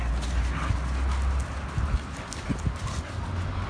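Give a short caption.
Two dogs playing, vocalizing now and then.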